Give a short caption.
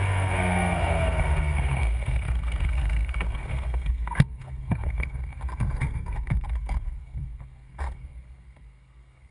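Go-kart engine slowing down, its pitch falling steadily as the kart coasts in.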